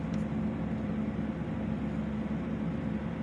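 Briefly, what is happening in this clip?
Pool pump motor running with a steady hum, pulling suction through a manual vacuum hose to lift settled dirt off the pool floor.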